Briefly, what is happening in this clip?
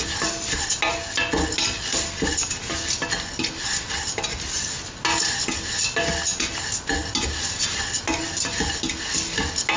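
A spatula stirring and scraping beaten rice flakes being sautéed in ghee in a steel pan: constant quick scrapes and rattles of the dry flakes against the metal over a steady sizzle.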